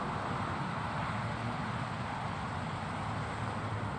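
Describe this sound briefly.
Bucket truck's engine running steadily with a low hum while the boom is raised.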